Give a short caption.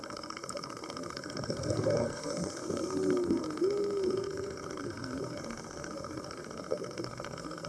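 Underwater sound of a scuba diver breathing through a regulator.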